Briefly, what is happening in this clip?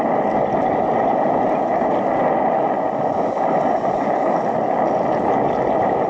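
Steady, muffled rushing of water picked up by a camera in an underwater housing.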